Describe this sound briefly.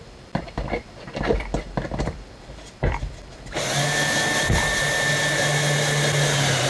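Small cordless power screwdriver driving wood screws into a pine birdhouse kit.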